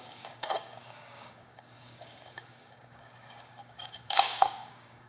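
Flathead screwdriver clicking and scraping against a plastic oil filter cap as the old rubber O-ring is pried out of its groove: a few scattered clicks, the loudest a short scrape about four seconds in.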